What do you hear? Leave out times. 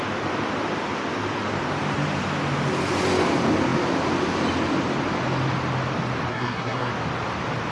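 Steady road traffic rumble.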